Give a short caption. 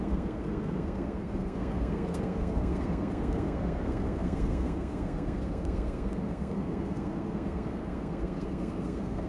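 Airbus A320 cabin noise while taxiing: the jet engines running at idle and the rumble of the landing gear rolling over the taxiway, heard from inside the cabin. The noise is steady.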